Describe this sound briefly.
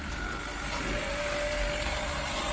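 Lima model D445 diesel locomotive pulling an Intercity coach along model railway track: a faint whir of its small electric motor and wheels on the rails.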